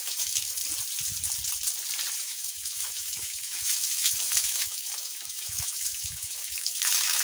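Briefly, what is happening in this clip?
Water spraying from a garden hose and splashing down onto a person showering under it and onto the grass: a steady hissing splatter.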